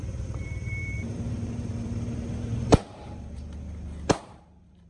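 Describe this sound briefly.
Objects crushed under a car tyre: bursts of crunching and crackling, and several single sharp cracks, over the low rumble of the car.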